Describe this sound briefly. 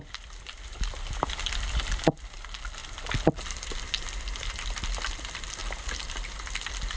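Underwater sound.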